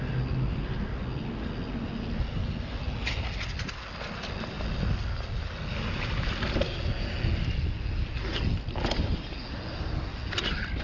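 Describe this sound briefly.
A Canyon Torque full-suspension mountain bike being ridden on pavement.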